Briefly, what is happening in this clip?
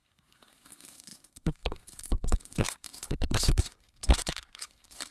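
Plastic packaging crinkling and tearing close to the microphone.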